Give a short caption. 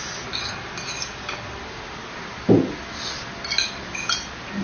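Metal fork and spoon clinking and scraping against a ceramic bowl while noodles are eaten: scattered short, irregular clicks, with a few duller knocks of the bowl.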